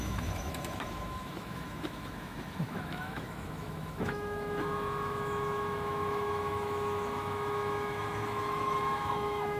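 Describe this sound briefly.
Renault Trezor electric concept car driving past, mostly tyre and road noise.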